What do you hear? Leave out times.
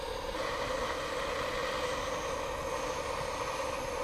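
Handheld butane gas torch burning with a steady hiss as its flame is played onto lump charcoal in a shichirin grill to light it.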